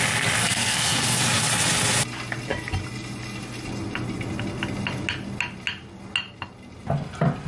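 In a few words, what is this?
frying fish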